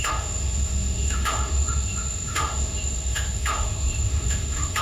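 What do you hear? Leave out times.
Insects calling, crickets among them.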